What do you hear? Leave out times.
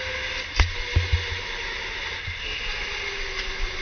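Electric go-kart motor whining steadily, its pitch dipping and rising as the kart slows and speeds up through the corners, over a low rumble.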